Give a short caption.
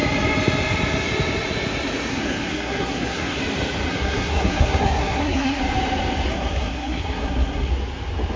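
Train moving through a station: a steady rumble and clatter of wheels on track, with several high whining tones that slowly rise in pitch.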